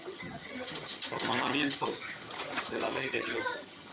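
A man's voice speaking in short phrases with pauses, quieter than the speech around it.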